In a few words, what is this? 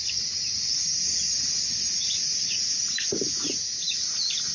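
insects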